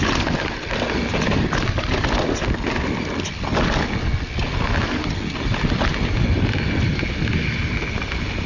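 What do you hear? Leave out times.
Marin Alpine Trail XR full-suspension mountain bike riding down a rough dirt trail: steady tyre and wind noise, with frequent knocks and rattles from the bike over bumps.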